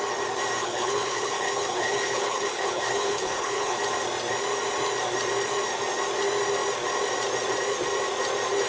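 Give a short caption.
KitchenAid Classic stand mixer running steadily, its flat beater turning through cooked chicken in a stainless steel bowl to shred it: a steady motor hum with a whine.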